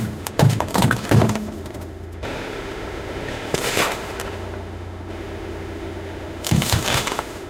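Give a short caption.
Car tyre rolling over and crushing small plastic emoji spring toys.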